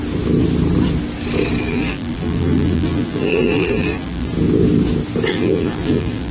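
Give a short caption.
A long-haired tabby cat purring faintly while its face and chin are scratched by hand.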